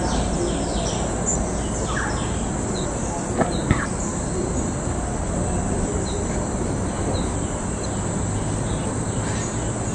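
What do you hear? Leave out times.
Outdoor natural ambience: insects droning steadily at a high pitch.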